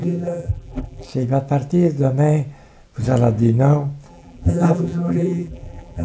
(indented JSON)
{
  "title": "Mettet, Belgique - Robert Cheverier",
  "date": "2016-11-26 17:00:00",
  "description": "Robert Cheverier was a fighter in the Saint-Heribert bunker. In may 1940, german fighters won the battle, the belgian fighters were deported in Dresden. Robert Cheverier talks about his life inside the bunker and the deportation. He's 95 years old and deaf, so we have to speak very loudly as to be understood.\nFrançoise Legros is the owner of the Saint-Héribert bunker in Wepion village. Robert Cheverier is the last alive fighter of the Saint-Héribert underground bunker.",
  "latitude": "50.33",
  "longitude": "4.65",
  "altitude": "221",
  "timezone": "Europe/Brussels"
}